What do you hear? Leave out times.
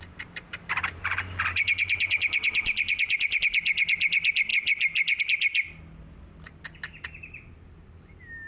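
Caged black-winged myna (jalak putih) singing loudly: rapid runs of sharp clicking notes and short warbled whistles.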